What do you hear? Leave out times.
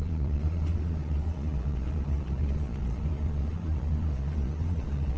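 Steady low rumble of road and engine noise heard inside a moving vehicle at highway speed.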